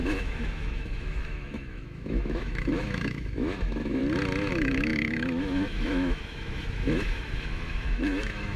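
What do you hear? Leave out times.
2007 Yamaha YZ250 two-stroke motocross engine under way, revving up and falling back again and again as the rider works the throttle.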